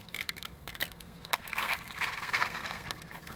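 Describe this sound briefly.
Crushed glass and mirror chips crackling and clicking as they are handled and scattered by hand.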